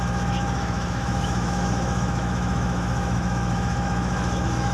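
A jeepney's engine running steadily as it drives along the road, a low drone with a thin steady whine above it.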